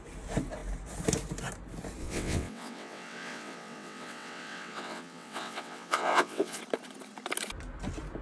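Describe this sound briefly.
Footsteps on pavement over a low rumble of wind on the microphone.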